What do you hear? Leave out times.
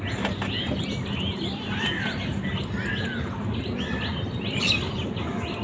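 A flock of house crows feeding: wing flaps, scuffling and many short taps and clicks, with a few short bird chirps and calls now and then.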